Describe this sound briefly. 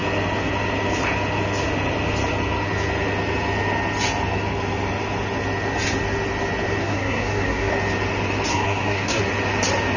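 Commercial dough mixer running steadily, its motor humming as the mixing arm churns flour and water in a steel bowl. Scattered light clicks.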